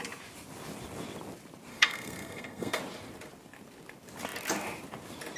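Ratchet-head torque wrench, set to 39, tightening cap bolts: clicking ratchet strokes, with a sharp click about one and a half seconds in as the wrench reaches its set torque. A brief high tone sounds near the end.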